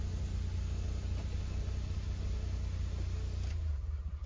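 Car cabin noise while driving: a steady low engine and road rumble with an even hiss over it. The hiss thins out a little before the end.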